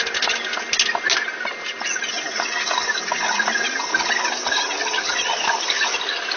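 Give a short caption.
Tortang kalabasa, a squash-and-egg fritter, frying in shallow oil in a wok.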